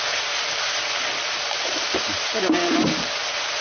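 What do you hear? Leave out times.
Cabbage, carrot and chicken sizzling in a steel wok over a wood fire while a spatula stirs them.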